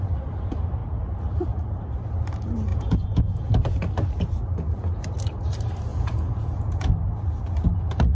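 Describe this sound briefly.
Steady low rumble with scattered clicks and knocks as a handbag and a rolling suitcase with a telescoping handle are handled beside an open car door.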